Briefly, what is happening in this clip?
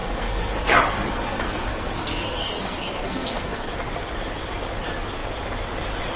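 Steady hiss of running water through a planted indoor stream enclosure. Over it come a few short descending bird whistles.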